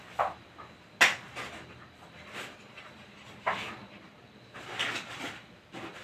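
A few faint, scattered knocks and clicks of someone moving about and handling objects, the sharpest a little over a second in.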